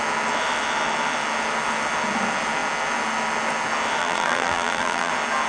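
Steady electrical hum and hiss from a warmed-up 1949 Emerson 611 vacuum-tube television set, a buzz made of many evenly spaced tones with no other events.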